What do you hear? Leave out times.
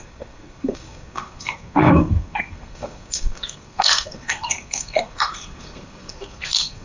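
Close-up chewing of a mouthful of food: irregular wet clicks and smacks of the mouth.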